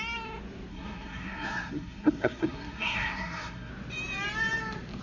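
Calico cat meowing repeatedly in a strong voice, about four long drawn-out meows. A quick run of three short, loud sounds comes near the middle.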